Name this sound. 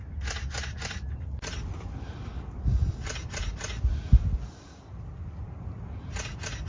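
camera shutter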